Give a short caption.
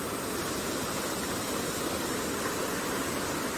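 Small, fast-flowing stream rushing over rocks: a steady sound of running water.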